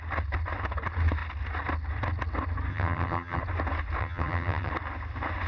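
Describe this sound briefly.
Rushing whitewater and sloshing water against a surfboard-mounted camera's waterproof housing as the board paddles into and rides a broken wave, with heavy low buffeting throughout.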